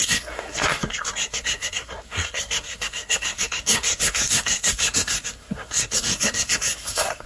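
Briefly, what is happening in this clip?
Felt-tip marker rubbing on paper in rapid back-and-forth coloring strokes, faint and steady, with a few soft knocks.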